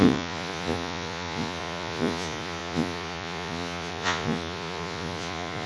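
Footsteps climbing wooden stairs, a low thud about every two-thirds of a second, with a sharper click about four and a half seconds in. The steps turn fainter after that.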